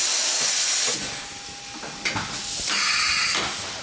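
Two bursts of hissing spray from a hand-held coolant spray nozzle aimed at the CNC mill's work, a long one at the start and a shorter, fluttering one about two and a half seconds in. A faint steady whine from the running mill sounds in between.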